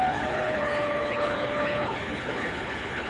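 Marching band holding a few soft, sustained high notes that step down in pitch, with a second note held above, then fading out about one and a half seconds in; crowd chatter from the stands runs underneath.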